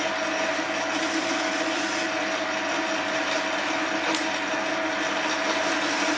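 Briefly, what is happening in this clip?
Small bench metal lathe running steadily, its gear train whining at a constant pitch, while a DCMT indexable carbide insert takes a turning cut along a mild-steel bar under power feed.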